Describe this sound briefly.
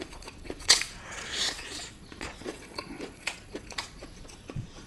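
Close-miked biting and chewing of KFC Hot & Crispy fried chicken: the crisp coating crunches in many sharp crackles, with a few longer crunchy bites, between quieter chewing.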